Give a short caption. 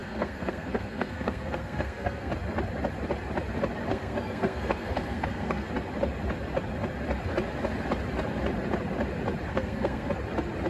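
Metre-gauge train running steadily, heard from on board.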